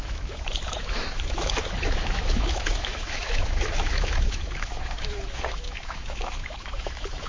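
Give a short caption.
Wind buffeting the microphone as a steady low rumble, with small choppy waves lapping and splashing in short irregular slaps.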